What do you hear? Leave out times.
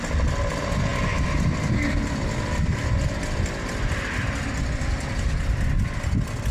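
Motor engine running steadily, with irregular low surges over it.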